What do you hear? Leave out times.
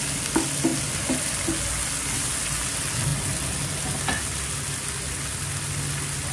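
Chopped tomatoes and onions sizzling in hot oil in a non-stick pan while a wooden spatula stirs them.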